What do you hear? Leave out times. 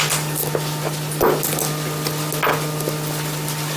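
Scattered metal clinks and knocks from the parts of an antique breast drill being handled and taken apart, over a steady hum.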